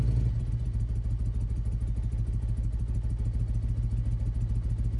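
Harley-Davidson Evolution V-twin, freshly fitted with a Mikuni flat-slide carburettor, running on choke; about half a second in it drops from a throttle blip to a lower, pulsing idle.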